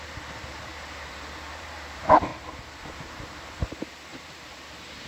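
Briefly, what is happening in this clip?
A pause in the talk.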